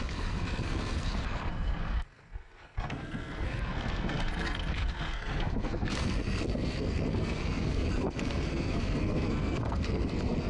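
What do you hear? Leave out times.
Wind rumbling over a mountain bike camera's microphone as the bike rolls fast down a dirt trail, with knocks and rattles from the bike over bumps.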